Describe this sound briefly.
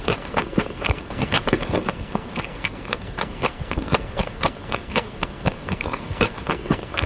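Close-miked chewing of crisp fried food.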